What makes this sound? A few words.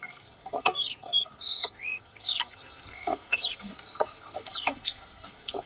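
bird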